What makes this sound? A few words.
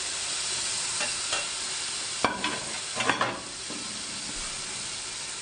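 frying meat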